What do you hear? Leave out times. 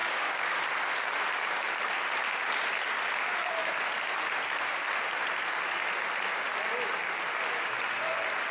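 Audience applauding steadily, with voices calling out from the crowd now and then.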